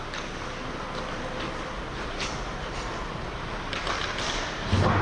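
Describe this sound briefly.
Pickup hockey game on a rink: scattered sharp clacks of sticks and puck.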